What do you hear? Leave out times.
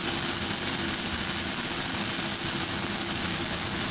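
Bacon strips sizzling steadily on a hot flat-top steel griddle.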